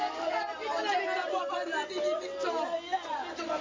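A group of people's voices, mostly women, talking and calling out over one another at once.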